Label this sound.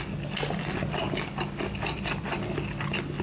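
chewing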